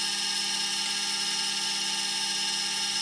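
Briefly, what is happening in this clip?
Makera Carvera Air desktop CNC mill running its spindle with a 0.2 mm 30-degree engraving bit, cutting tracks into copper-clad PTFE board: a steady whine of several fixed tones over a hiss.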